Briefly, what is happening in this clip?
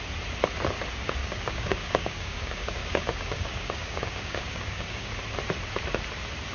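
Steady rain falling on leaves, grass and wet paving.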